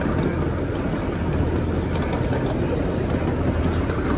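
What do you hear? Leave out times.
A small open-car park train running steadily, heard from a passenger car: a constant rolling rumble with light clicking from the wheels on the track.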